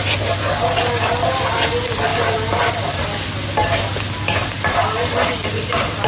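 Diced onions and spices sizzling in a nonstick frying pan while a wooden spoon stirs them. In the second half the spoon scrapes and knocks against the pan several times, sharp taps that are the loudest sounds.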